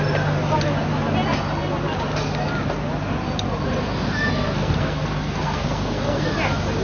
Poznan, Park Solacki - Sunday Market
a hip market on a Sunday morning organized in Sołacki Park. a very crowded and dynamic place. A few stalls with eco vegetables, various cuisine, organic foods, fruit preserves, bakers, coffee places, Chinese medicine and other quirky services. a trailer power transformer trembling with deep drone all over the place.
Poznan, Poland